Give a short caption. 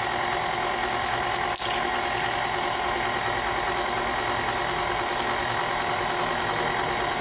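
KitchenAid tilt-head stand mixer running at a steady speed, its motor humming as the flat beater creams a thick cake batter in a stainless steel bowl, with a few light clicks along the way.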